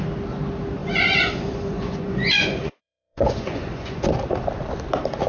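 Two short high-pitched animal calls about a second apart, the second sliding down in pitch, followed by a few light clicks and knocks.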